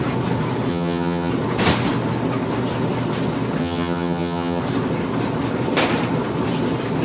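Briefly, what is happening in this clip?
Laundry machines running: a steady hum and rumble, with a few sharp clanks at irregular moments.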